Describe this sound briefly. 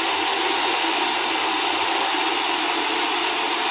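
An engine running steadily at idle, an even mechanical hum that does not change.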